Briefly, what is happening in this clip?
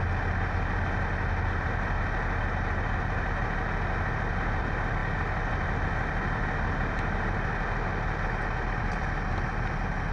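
Vehicle engines idling steadily.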